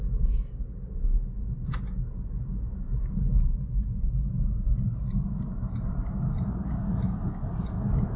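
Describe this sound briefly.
Road and tyre rumble with wind noise from a BMW i3 electric car driving at speed. It grows steadily louder and hissier as the car picks up speed.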